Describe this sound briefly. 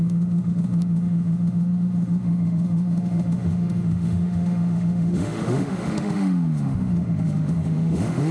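Naturally aspirated Polaris Khaos two-stroke snowmobile engine under way.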